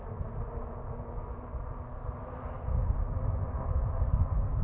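Riding noise on a moving electric bike: a fluctuating low rumble of wind buffeting the microphone, getting louder about three seconds in, with a faint steady hum over it.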